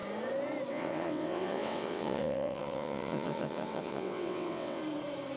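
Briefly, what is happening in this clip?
Electric dirt bike's motor whining as it rides.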